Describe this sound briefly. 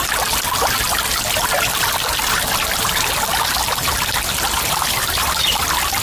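Small garden pond fountain running: a spray jet of water falling back onto the pond surface in a steady splashing patter of droplets.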